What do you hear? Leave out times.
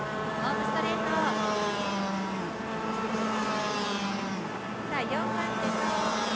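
Several junior racing karts' two-stroke engines running hard as the karts pass, their notes falling and rising against one another as the drivers lift and accelerate.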